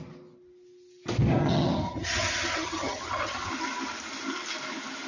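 Toilet flushing: a sudden loud rush of water starts about a second in, then the water swirls and runs steadily down the bowl.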